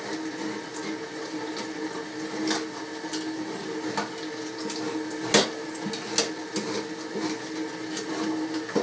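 Kitchen tap running steadily into a sink, under a steady low hum, while a Y-shaped vegetable peeler scrapes the skin off a potato held on a wooden board. A few sharp clicks and knocks come from the peeler and the potato on the board, the loudest about five seconds in and again near the end.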